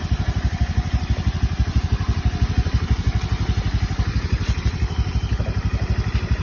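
Honda automatic scooter's small single-cylinder engine idling: a steady, rapid low putter.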